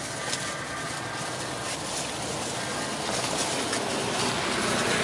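Birds calling in the background, with steady high notes in the first half and a few faint clicks.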